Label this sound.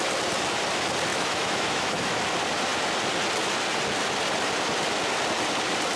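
machine gun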